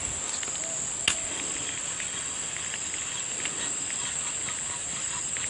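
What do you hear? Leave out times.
Steady high-pitched drone of insects.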